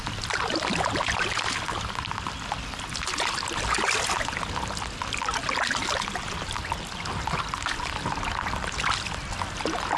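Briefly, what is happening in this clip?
Stand-up paddle board paddle strokes.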